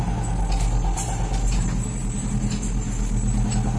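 Steady low hum and rumble of background noise, with a few faint clicks.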